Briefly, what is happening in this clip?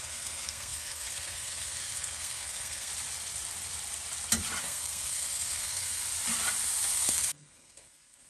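Onions, mushrooms and bull testicles sizzling on a hot iron saj, stirred with a metal spatula that clicks and scrapes against the iron.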